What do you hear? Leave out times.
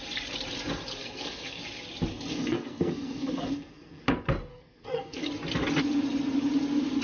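Kitchen tap water running into a sink as a piece of pork is rinsed under the stream.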